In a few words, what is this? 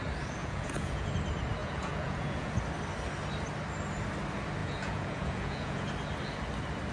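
birds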